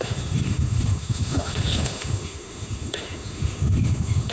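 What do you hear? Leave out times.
Wind gusting on the microphone in swells of low rumble, over a steady high insect buzz, with scattered sharp clicks and short chirps.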